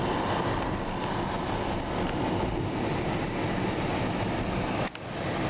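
Steady road and running noise of a car driving at speed, heard from inside the cabin. It briefly drops out about five seconds in.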